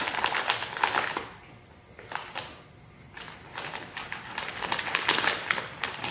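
Small plastic candy wrapper crinkling as it is unwrapped by hand, in two spells with a short lull about one and a half seconds in.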